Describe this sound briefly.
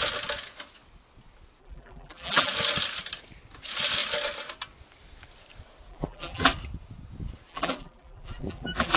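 Small single-cylinder engine on a railbike being pull-started: four pulls of the recoil starter.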